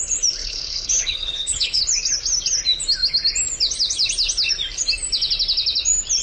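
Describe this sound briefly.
Birds singing.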